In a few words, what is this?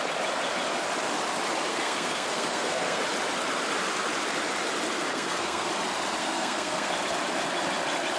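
creek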